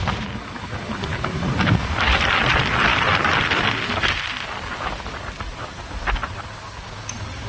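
Wind rushing and buffeting over a phone's microphone while riding along a road, a rumbling noise with a stronger hiss for a couple of seconds about one and a half seconds in.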